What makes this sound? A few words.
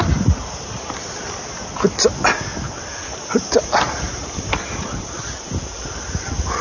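footsteps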